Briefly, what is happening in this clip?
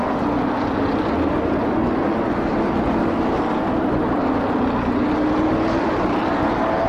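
A field of NASCAR Modified race cars' V8 engines running at speed in a continuous drone, their pitches sliding up and down as the cars go by.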